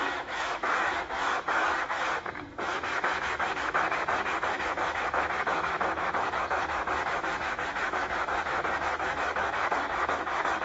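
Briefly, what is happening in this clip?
A white pad rubbed by hand in rapid back-and-forth strokes along a steel sword blade: a steady scratchy rubbing.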